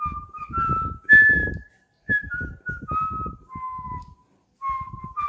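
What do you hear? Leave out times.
Cockatiel whistling a tune.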